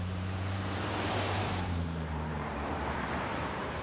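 Snowplow truck's engine running low and steady under road and wind noise, with a rushing swell that peaks about one and a half seconds in.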